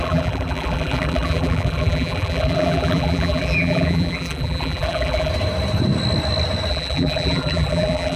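A motor vehicle running steadily as it moves along a road: a continuous low rumble with an on-and-off mid-pitched drone and a faint high whine above it. A single thump about seven seconds in.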